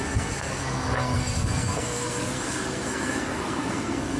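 Scratch-built RC model airplane flying overhead: a steady drone from its motor and propeller, with a whine that holds a nearly even pitch. A couple of short clicks come in the first second or so.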